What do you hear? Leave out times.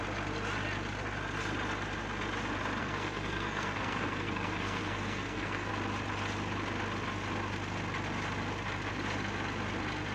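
Electric vibrating table for concrete interlocking paver moulds running with a loud, steady hum and rattle, compacting the concrete in the moulds.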